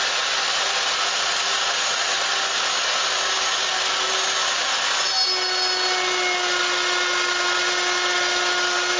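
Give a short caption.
Plunge router running steadily at high speed while routing a mortise in a wooden rail.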